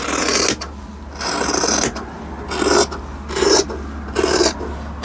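Scissors cutting through a sewn pair of quilting-fabric squares along the diagonal: about six rasping cuts in a row, a few ending in a sharp snip as the blades close.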